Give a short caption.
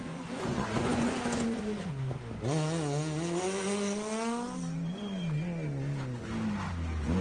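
Rally car engines revving hard and dropping back again and again as the cars brake, change gear and accelerate past at close range, one car after another.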